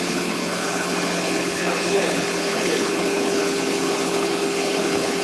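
EFI VUTEk PressVu UV 320 wide-format printer running: a steady hum with several constant whining tones.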